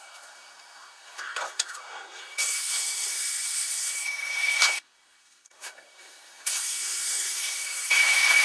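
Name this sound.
track saw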